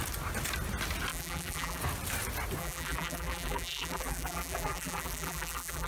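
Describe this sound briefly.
Dogs panting faintly at close range, with scattered clicks and rustles.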